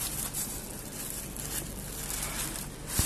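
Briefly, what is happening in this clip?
Thin plastic bag crinkling and rustling in irregular bursts as it is handled and pulled open.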